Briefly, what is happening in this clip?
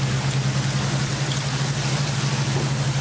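Tour boat's engine running with a steady low drone, over a constant hiss.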